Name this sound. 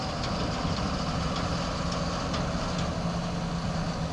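dump truck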